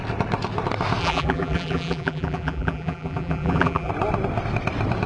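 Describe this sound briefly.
180 cc dragster scooter engine revving hard during a burnout, with its rear tyre spinning against a wooden board. Fast, even engine pulses run without a break.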